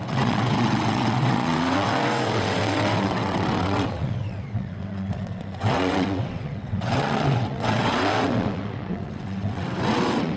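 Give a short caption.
Monster truck engine revving hard over and over, its pitch climbing and dropping with each burst of throttle as the truck drives around the dirt course.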